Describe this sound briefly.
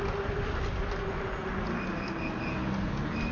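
E-bike motor whining as the bike rides along, its pitch slowly rising and falling with speed, over a steady rush of wind and road noise.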